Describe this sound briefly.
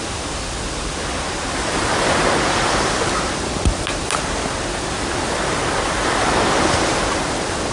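Sea surf washing up a sandy beach.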